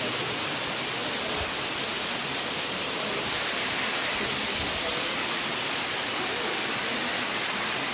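Waterfall rushing, a steady, even noise.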